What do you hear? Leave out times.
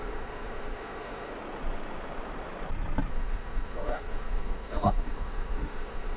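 Four-wheel-drive vehicle driving on beach sand and a sandy track.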